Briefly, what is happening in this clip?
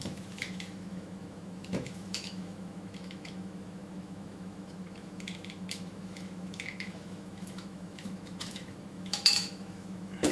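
Scattered clicks and knocks of hands working on small lead-acid UPS batteries: tab connectors being pulled off the terminals, plastic cases separated and set down. A steady low hum runs underneath.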